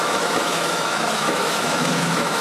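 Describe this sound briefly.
A machine running steadily, with a constant whine over a rough, crunching, scraping noise.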